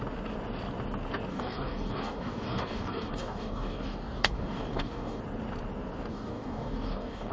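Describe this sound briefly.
Ford Raptor pickup crawling down a gravel trail at a walking pace, heard from inside the cab: steady low engine and tyre noise with a faint hum that comes and goes. There are a few sharp clicks or knocks from the truck rolling over the rough ground.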